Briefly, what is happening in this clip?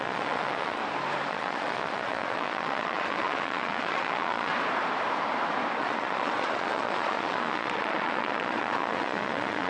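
Jet engine noise from an Airbus A330-243, its Rolls-Royce Trent 700 turbofans, as it climbs out after takeoff: a steady, even rushing noise that holds its level throughout.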